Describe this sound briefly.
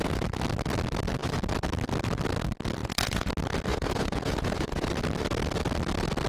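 Heavy storm rain and wind on a falcon nest box, a loud, steady rushing noise with a deep rumble from wind on the microphone.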